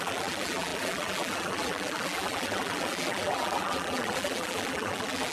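Steady rushing water noise of players swimming and splashing in a pool during a water polo game.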